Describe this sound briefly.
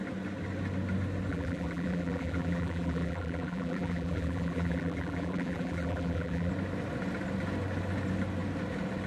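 Kubota DC70 combine harvester running steadily while cutting rice: the diesel engine and threshing machinery make a continuous drone.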